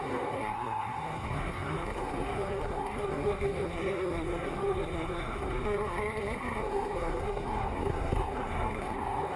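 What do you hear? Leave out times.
600 cc racing motorcycle engine at speed on a circuit.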